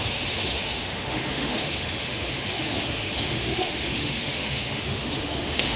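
Riverside outdoor ambience: a steady low rumble with a few faint, brief bird chirps, and a couple of louder knocks near the end.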